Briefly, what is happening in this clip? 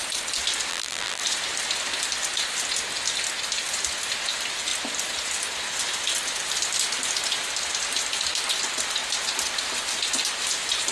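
Rain falling steadily.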